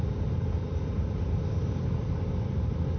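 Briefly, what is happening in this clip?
Steady low rumble of road traffic, with no distinct passes or sudden events.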